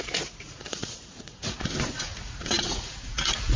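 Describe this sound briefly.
Irregular rustling and crackling with many sharp snaps and clicks, as of dry twigs, branches and leaf litter being handled on the forest floor.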